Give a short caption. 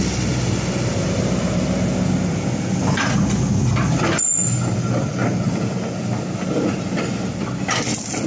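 Hitachi ZX120 excavator's diesel engine running steadily while the machine works its boom and travels on its steel crawler tracks, with irregular clanks and knocks from the tracks and arm.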